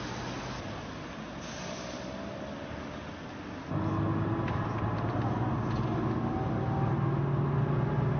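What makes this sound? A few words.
traffic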